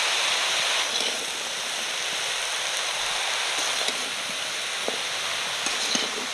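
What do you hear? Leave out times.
Chopped pumpkin stalks, eggplant and fried fish head sizzling steadily in hot oil in a kadai while the spices are stirred through.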